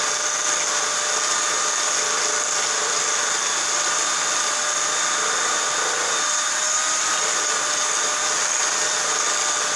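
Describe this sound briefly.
Electric motor of a homemade metal forming machine running steadily with a high whine while a copper leaf blank is pressed against its spinning wheel.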